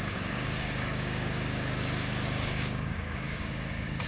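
Fire engine's diesel engine running steadily, with a steady hiss over it that thins out about three seconds in.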